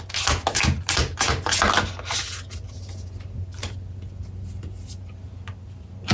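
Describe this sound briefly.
Cards being handled on a table.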